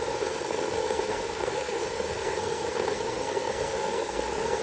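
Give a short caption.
Water spraying steadily onto charred bark mulch, with a constant mechanical hum under the hiss of the spray.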